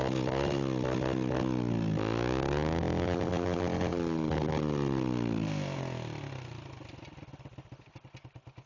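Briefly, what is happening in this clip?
Motorcycle running through a switchable aftermarket exhaust (quiet for town, loud for open road), revved up and down several times, loud.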